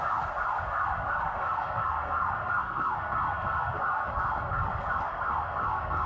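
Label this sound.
siren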